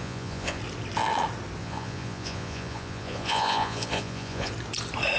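Someone drinking an iced drink through a straw: three short sipping and swallowing sounds, about a second in, past halfway, and near the end.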